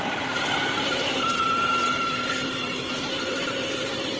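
A child's battery-powered ride-on toy jeep driving along, its electric motors and gearbox giving a steady whine over a background hum of noise.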